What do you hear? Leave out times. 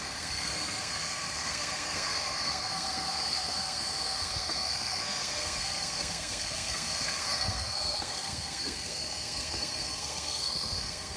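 Sawmill band saw running, its blade giving a steady high squeal over a constant machine noise.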